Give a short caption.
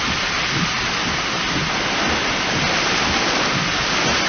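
Torrential wind-driven rain of a severe thunderstorm, a dense steady hiss.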